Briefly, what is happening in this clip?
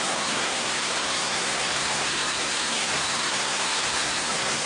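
Mountain stream rushing over rocks and small cascades, a steady even wash of water noise.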